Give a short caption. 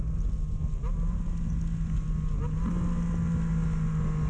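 Motorcycle engine pulling up through the gears.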